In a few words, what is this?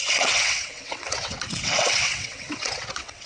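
water splashing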